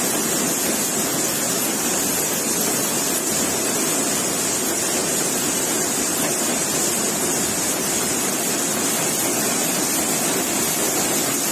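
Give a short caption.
Projectile shuttleless looms running at full speed, a loud, steady, unbroken machine noise that never pauses.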